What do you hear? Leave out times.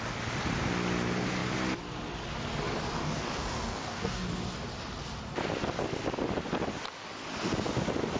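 Car tyres hissing and splashing through standing floodwater on the road, with wind noise on the microphone.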